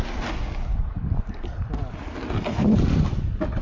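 Wind rumbling on the microphone, with a few knocks and scrapes from a canoe being pushed off a muddy bank and boarded, mostly toward the end.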